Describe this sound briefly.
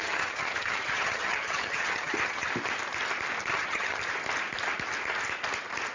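Audience applause.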